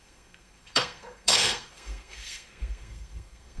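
A metal spoon knocks once against a frying pan about a second in, then scrapes briefly across it, followed by fainter rubbing and a light click near the end.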